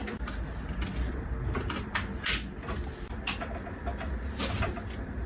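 A few sharp clicks and knocks of hand tools working on an aluminium 80/20 extrusion frame and its cabinet hinge, the loudest about two seconds in, over a low steady hum.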